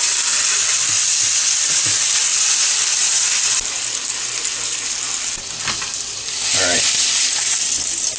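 New York strip steak sizzling as it sears in hot oil and butter in a stainless steel frying pan. The sizzle drops about halfway through and grows louder again near the end as the steak is moved with tongs.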